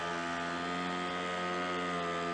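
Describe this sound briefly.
Small outboard motor on an inflatable PVC boat running steadily at an even speed, a continuous drone that neither rises nor falls.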